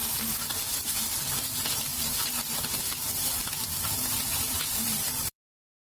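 Seasoned fish fillets frying in oil in a pan: a steady sizzle with small crackles, which cuts off abruptly near the end.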